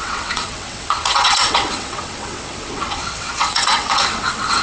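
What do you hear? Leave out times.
Handling of plastic toy train cars: scattered clicks and knocks as the cars are picked up, turned over and set down.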